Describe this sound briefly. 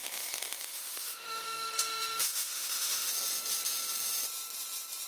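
A run of metal-shop work sounds on a steel smoker.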